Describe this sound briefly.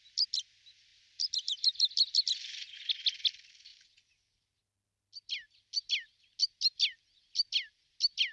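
Small songbird chirping.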